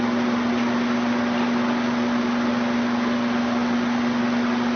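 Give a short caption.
Steady machine hum: one constant low tone with an even hiss over it.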